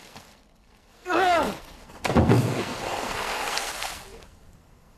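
A man's short yell, falling in pitch, then a loud impact followed by a splashing rush that fades out over about two seconds.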